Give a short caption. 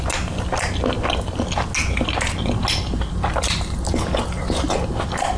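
Close-miked chewing of roti and chicken curry.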